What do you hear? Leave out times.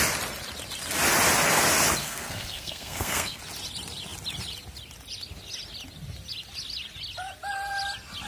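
Village ambience with small birds chirping steadily.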